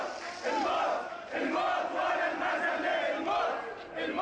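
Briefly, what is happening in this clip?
Crowd of demonstrators chanting slogans loudly, in phrases broken by short pauses.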